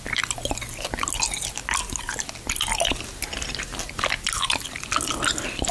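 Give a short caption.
Close-up chewing of coated gum pellets: irregular wet clicks, smacks and crunches.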